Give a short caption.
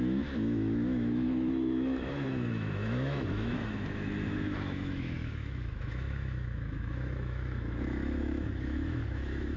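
KTM motocross bike's engine revving up and easing off over and over as it is ridden hard around a dirt track, with a few brief drops where the throttle is shut.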